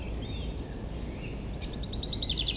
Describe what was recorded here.
In the woods, the repetitive but pleasant call from the Common Chaffinch. It's springtime, this bird is searching a wife ;-)